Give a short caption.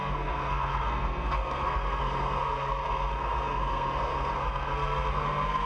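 2003 Honda CBR600RR's 599 cc inline-four engine running hard at high revs on track, its note rising and falling slowly through the bends.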